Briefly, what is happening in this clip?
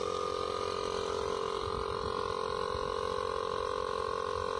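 Small plug-in portable air compressor running steadily as it pumps up a low pickup truck tyre toward 40 psi: an even motor hum with a steady mid-pitched tone, getting a little louder as it goes.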